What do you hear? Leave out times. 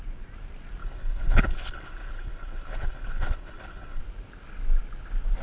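Splashing and sloshing in shallow water.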